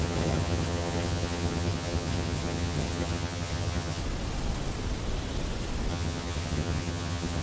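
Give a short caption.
Steady, dense rushing noise that does not change in level, heaviest in the low end.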